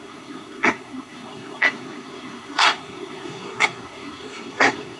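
A person doing jumping jacks: a short, sharp sound with each jump, evenly spaced about once a second, with near silence between.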